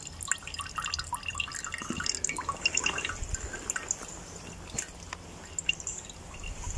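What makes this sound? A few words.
dripping water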